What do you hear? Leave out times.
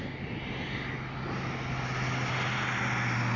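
Twin turbofan engines of a Cessna 560 Citation business jet running up for takeoff.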